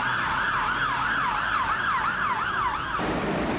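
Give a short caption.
UK fire engine sirens.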